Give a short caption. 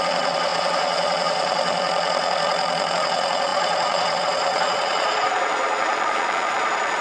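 Milling machine running steadily while a 16 mm HSS roughing end mill cuts a steel plate turned on a rotary table.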